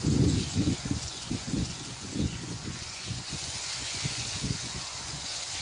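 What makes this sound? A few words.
water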